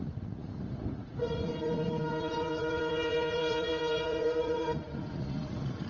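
Train locomotive sounding one long horn blast of about three and a half seconds, starting about one and a half seconds in, over the steady rumble of the train running on the track.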